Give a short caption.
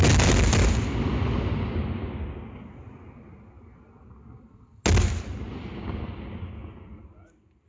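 Fireworks going off as heavy booms.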